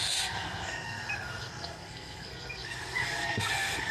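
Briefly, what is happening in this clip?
Chickens calling: a rooster crowing and hens clucking, with many short high chirps throughout.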